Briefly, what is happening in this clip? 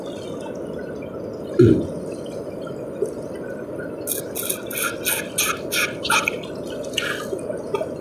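Small sharp clicks and taps as sisi, small rock oysters, are picked and pried off a rock by hand.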